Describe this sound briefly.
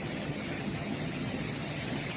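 Broad waterfall in heavy flow, many white-water strands pouring over a rock ledge into a churning pool: a loud, steady rush of falling water.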